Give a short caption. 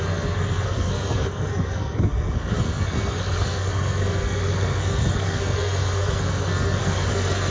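Steady low engine drone with a constant hum, from the aircraft towing on the airport apron.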